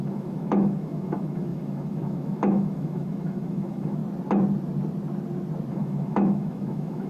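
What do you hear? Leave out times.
Wire spring-forming machine with radial tool slides running in a steady cycle.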